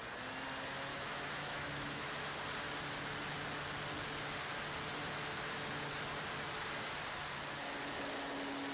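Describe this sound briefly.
Durafly Tundra RC plane's electric motor and propeller running at high throttle, heard from an onboard camera, with a high whine over a steady rush of air.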